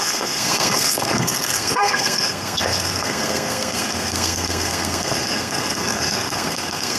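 A couple of knocks, then a short car horn toot about one and a half seconds in. Then footsteps on wet pavement with a steady hiss of rain.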